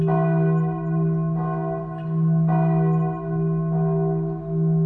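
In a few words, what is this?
church bell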